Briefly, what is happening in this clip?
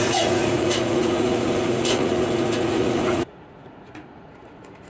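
Bandsaw running with a steady motor hum, its blade cutting through a sassafras board, the cutting noise swelling and easing as the wood is fed.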